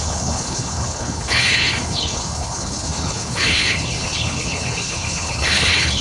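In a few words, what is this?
animal call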